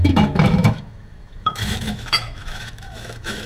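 Stainless steel stockpot and its glass lid: the lid lifted with a ringing clang and a wooden spoon scraping against the inside of the pot, then a shorter scrape about one and a half seconds in and a few light clinks as the lid is handled.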